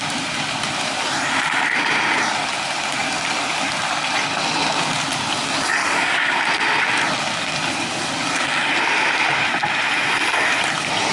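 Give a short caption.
Toyota Tacoma crawling slowly through a muddy rut, its engine and tyres heard from a distance as a steady, fairly faint noise that swells a few times as the throttle is applied, with a few light clicks and knocks.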